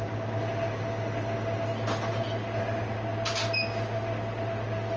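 Steady electrical hum of running machinery, with a constant mid-pitched tone over a low drone. Two short clicks cut through it, about two seconds and three and a half seconds in, the second followed by a brief high beep.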